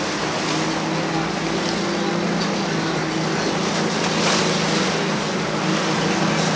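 Outboard engines of a center-console fishing boat running at speed, a steady drone over the rush of water from the hull and wake.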